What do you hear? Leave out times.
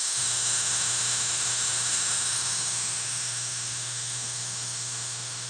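Automatic screw feeding and driving system at work.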